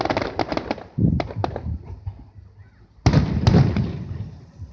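Aerial firework shells bursting: a quick string of sharp cracks in the first second, a duller boom just after, then a loud bang a little past three seconds with a second close behind, trailing off in a rumbling echo, and another sharp bang at the end.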